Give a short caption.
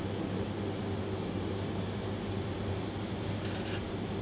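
Steady drone of a kitchen ventilation fan with a low hum.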